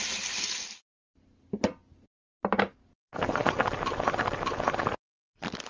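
Loose plastic LEGO bricks rattling and clattering as they are stirred and poured, in several short bursts with sharp clicks between. Each burst stops abruptly into dead silence.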